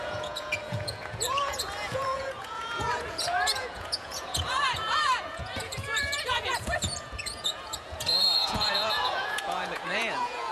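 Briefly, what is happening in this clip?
A basketball being dribbled on a hardwood court during live play, its bounces heard as repeated low knocks, over a steady bed of players' and crowd voices in an arena.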